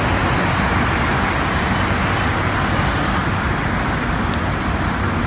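Steady city traffic noise heard from above the streets, an even wash of road sound with no single vehicle standing out.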